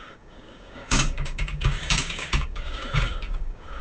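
Typing on a computer keyboard: a rapid run of keystroke clicks that starts about a second in.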